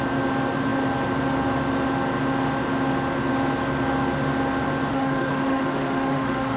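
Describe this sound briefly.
The 1992 Matsuura MC-1000V7DC twin-spindle CNC vertical machining center running under power, giving a steady mechanical hum made of several steady tones.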